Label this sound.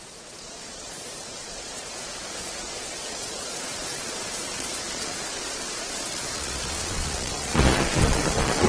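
thunderstorm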